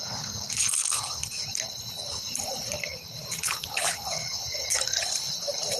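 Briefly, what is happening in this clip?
Insects chirring in a steady high drone.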